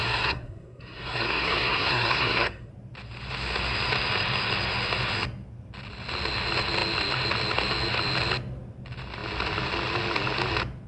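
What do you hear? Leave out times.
CS 106 DSP portable radio's speaker hissing with medium-wave static as it is stepped up the AM band one channel at a time.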